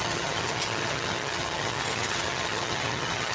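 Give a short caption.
Liebherr R 960 Demolition crawler excavator's diesel engine running steadily under load, with a strong deep drone, as the hydraulics work the boom and bucket in the soil. A few light knocks and scrapes from the bucket come through.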